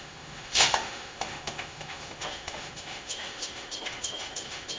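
A single knock a little under a second in, then a ratchet wrench clicking evenly, about four or five clicks a second, as it backs off the motorcycle's rear-axle chain adjuster bolts.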